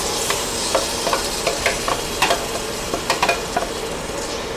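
Marinated chicken pieces sizzling as they slide into a hot pan, the sizzle starting at once and loudest at first. Irregular clicks and scrapes of a wooden spatula against the ceramic bowl and pan as the marinade is scraped out.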